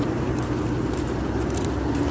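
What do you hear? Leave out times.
Road traffic: cars driving past on a street, a steady low rumble.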